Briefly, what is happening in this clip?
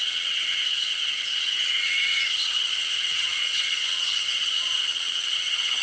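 Steady, unbroken insect chorus, a high even buzz.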